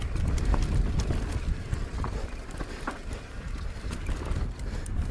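Mountain bike riding fast down a rough trail: a steady low rumble of tyres and wind, with irregular clicks and knocks from the bike rattling over rocks and roots.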